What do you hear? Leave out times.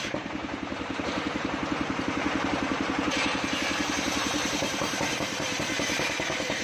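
Engine of a truck-mounted mobile circular sawmill running steadily, driving a large circular saw blade as a log is pushed through it. A higher hiss comes and goes several times over the engine's even hum.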